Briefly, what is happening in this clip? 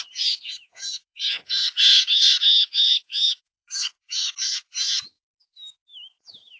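Mountain chickadee giving hoarse chick-a-dee calls: three runs of rapid, harsh, buzzy notes.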